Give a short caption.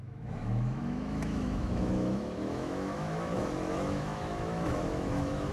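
Mercedes-AMG GT R's twin-turbo V8 through an aftermarket valved catback exhaust and catless downpipe. Two quick revs come first.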